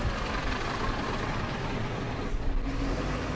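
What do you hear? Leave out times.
A bus driving past.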